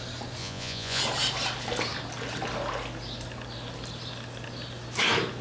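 Water sloshing and splashing as a black German Shepherd shifts about in a shallow pool, with one short, loud burst of sound about four and a half seconds in, over a steady low hum.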